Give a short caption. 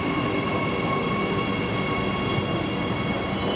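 Adelaide Metro 4000-series electric train running past.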